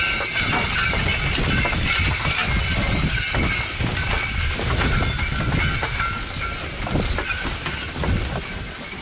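Sleigh bells jingling steadily on a sleigh pulled by a pair of Belgian draft horses, over irregular hoof thuds and a low rumble of the moving sleigh.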